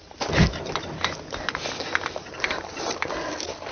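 Trailer tongue jack being hand-cranked down onto a wooden block: a low thump about half a second in, then a run of small irregular clicks and scrapes from the crank and gears.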